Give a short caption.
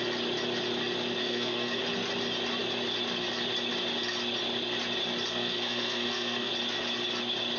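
Central Machinery 10-inch benchtop drill press running at 300 RPM, its twist bit cutting into mild-steel square tubing, a steady mechanical hum with a high whine.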